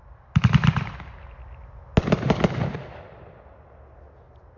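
A 500-gram consumer firework cake firing: two quick clusters of sharp bangs about a second and a half apart. Each cluster is a rapid string of cracks that rings away afterwards.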